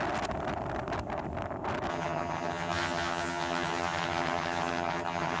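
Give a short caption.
Wind blowing across the microphone: a loud, steady rush of noise.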